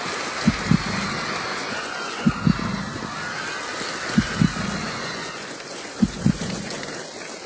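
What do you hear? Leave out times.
Studio audience screaming and cheering.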